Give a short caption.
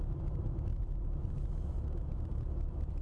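Mercedes-Benz car driving at a steady speed, its engine and tyre noise heard from inside the cabin as a continuous low rumble.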